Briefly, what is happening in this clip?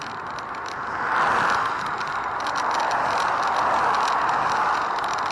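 Road traffic noise.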